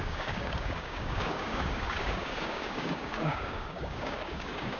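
Wind buffeting the microphone over choppy lake water, with small waves lapping against the shoreline rocks.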